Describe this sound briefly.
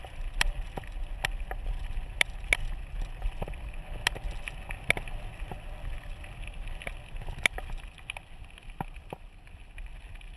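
Mountain bike rolling down a gravel track.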